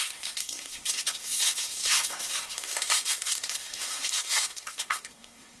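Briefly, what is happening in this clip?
Crinkling and rustling of trading-card packs and cards being handled and opened.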